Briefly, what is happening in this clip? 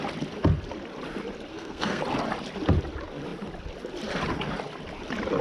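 Kayak paddle strokes splashing through the water in a regular rhythm, with a few short low thumps in between.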